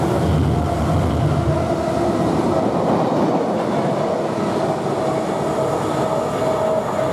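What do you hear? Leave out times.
Class 68 diesel locomotive with its Caterpillar V16 engine passing close.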